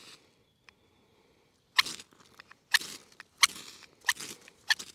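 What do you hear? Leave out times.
Sharpened steel knife spine struck hard down a ferro rod to throw sparks: a series of quick, harsh scrapes, each with a bright hiss.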